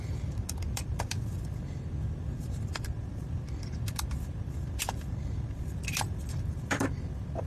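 Small metal tool parts clicking and clinking as a socket and screwdriver bits are handled around a Wera Kraftform Kompakt screwdriver handle: about a dozen scattered sharp clicks, the loudest about three-quarters of the way through, over a steady low hum.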